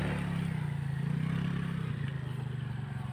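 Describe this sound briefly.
Small motor scooter engine running at low speed over a rough grass track, its pitch wavering up and down.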